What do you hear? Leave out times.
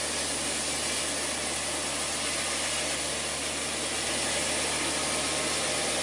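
Large sawmill band saw running steadily while a long wooden slab is fed through its blade.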